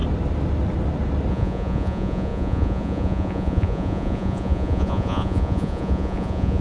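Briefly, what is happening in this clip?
Steady low drone of a van's engine and tyres, heard inside the cab while driving.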